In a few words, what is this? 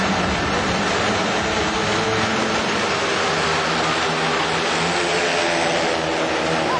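speedway bike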